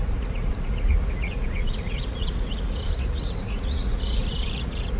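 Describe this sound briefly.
A low, uneven rumble like wind on the microphone, with a small bird chirping quick high notes over it for most of the stretch.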